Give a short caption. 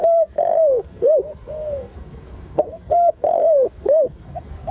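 Spotted dove cooing.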